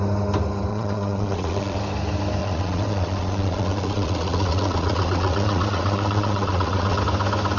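Pillar drill's motor running steadily while a 35 mm Forstner bit is fed down into plywood, deepening a concealed-hinge cup hole. The cutting noise comes in about a second in, grows louder with a fast chatter, and stops shortly before the end as the bit is eased off.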